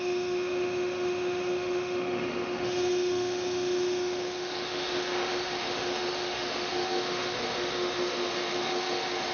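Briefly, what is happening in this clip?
Wood-Mizer LT50 band sawmill running steadily.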